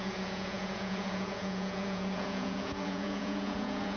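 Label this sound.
jet engine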